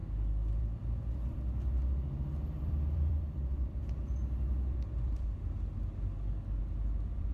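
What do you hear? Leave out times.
Scania N250UD double-decker bus on the move, heard from the top deck: steady low rumble of its five-cylinder diesel engine and tyres on the road.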